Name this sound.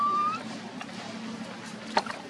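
animal call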